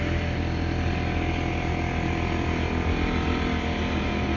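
Air compressor running steadily, building up pressure for the framing nailer: a constant mechanical drone with several held tones over a low hum, even in loudness throughout.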